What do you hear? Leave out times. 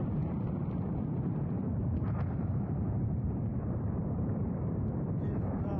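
Loud, steady, low rumbling roar of a huge explosion.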